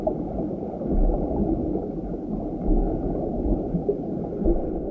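Muffled underwater ambience: a dull rushing and gurgling of water with no high end, swelling louder three times, then cutting off suddenly at the end.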